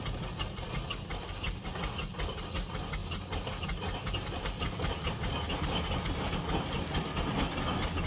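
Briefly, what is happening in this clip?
Steam engine running with rapid, even beats.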